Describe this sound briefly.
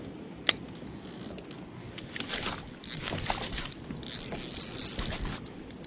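Wind on the microphone and water noise around a fishing kayak.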